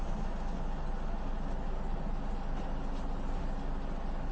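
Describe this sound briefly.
Scania CL94UB city bus's diesel engine idling at a stop, heard from inside the passenger cabin as a steady low hum.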